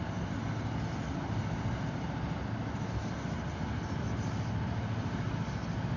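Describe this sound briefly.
Central Oregon and Pacific freight train moving at speed, its diesel locomotives running under power with a steady low drone, heard from a car pacing alongside with road and wind noise mixed in.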